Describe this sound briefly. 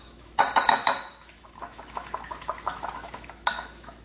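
Metal fork whisking egg with honey and garlic in a small ceramic bowl.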